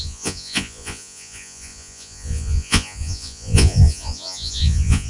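Small wooden-handled hand hoe striking and scraping into dry, stony soil: about six sharp knocks at irregular intervals, with low scraping between them.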